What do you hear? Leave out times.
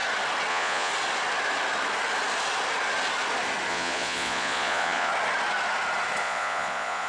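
Passenger train hauled by an EP09 electric locomotive passing at speed.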